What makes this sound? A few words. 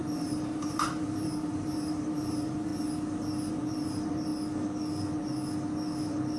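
testing machine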